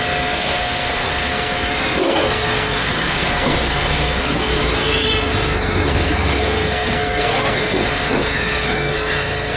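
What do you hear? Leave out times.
Pressure washer spraying water onto a car's body panels.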